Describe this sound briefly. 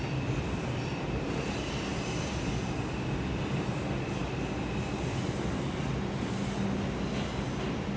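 R142 subway car running slowly through a tight curve, heard from inside the car.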